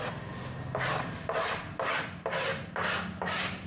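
Rhythmic scraping strokes on a classroom writing board, about two a second, each starting with a sharp tap as the writing tool meets the board.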